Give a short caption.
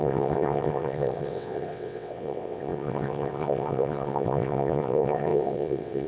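Scuba diver breathing underwater through a regulator.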